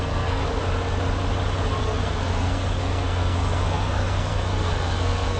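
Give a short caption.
Heavy diesel machinery running steadily with an even, deep drone as a log loader lifts logs onto a log truck.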